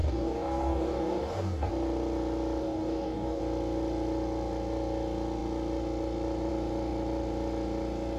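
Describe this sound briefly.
GasGas RC16 MotoGP bike's V4 race engine warming up on the stand.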